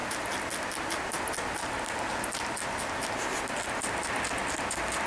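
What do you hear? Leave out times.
Pet rabbit chewing carrot tops.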